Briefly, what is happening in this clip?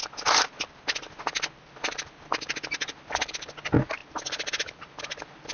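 Fingers rubbing and working through twisted hair close to the microphone: scratchy, crackling rustles coming in short spells.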